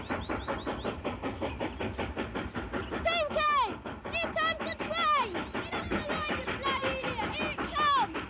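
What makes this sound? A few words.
steam train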